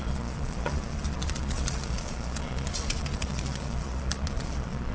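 Seasoning shaken from a small shaker bottle onto chicken wings, a light pattering with scattered small ticks over a steady low hum.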